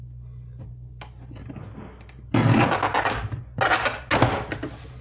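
Blade of an old guillotine paper cutter shearing through a sheet of circuit board (fiberboard): two loud cutting sounds, each under a second long and about a second apart, after a light click.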